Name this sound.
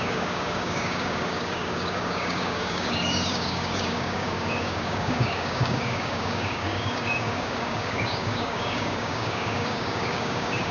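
outdoor ambience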